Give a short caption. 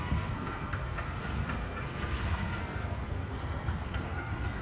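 Busy city street traffic: a steady low rumble of vehicles passing close by.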